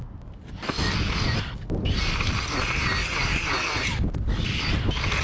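Cordless stick edger's spinning blade cutting through turf and soil along a concrete footpath edge, a rough grinding noise in three spells with short breaks between, the first starting about a second in.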